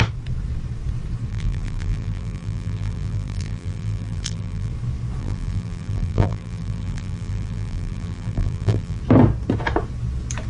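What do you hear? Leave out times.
Scattered small clicks and clinks of hand tools and metal parts being handled while the top end of a Honda XR100R engine is taken apart.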